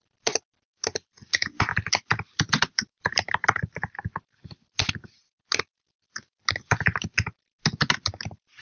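Typing on a computer keyboard: irregular runs of quick keystrokes with short pauses between words, one keystroke about five seconds in louder than the rest.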